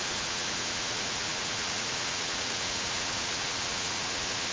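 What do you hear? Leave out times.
A single steady, high-pitched 10565 Hz sine-wave test tone, held unchanged, as used for testing speakers or shaking water and dust out of them.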